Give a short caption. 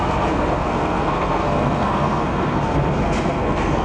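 Tractor engine running steadily under load, heard from inside the moving tractor's cab.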